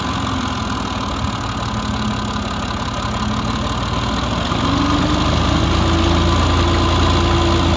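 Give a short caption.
Farm tractor's diesel engine running while the tractor is manoeuvred, its speed rising and falling several times.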